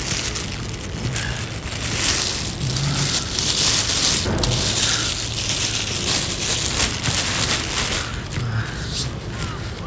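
Close rustling and crinkling of a windbreaker sleeve and hands rubbing against the phone's microphone, loudest through the middle.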